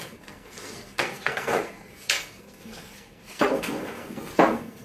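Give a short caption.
A large cardboard TV carton and the plastic wrapping inside it being handled, heard as irregular scraping and rustling with several sharp knocks as the television is pulled out of the box.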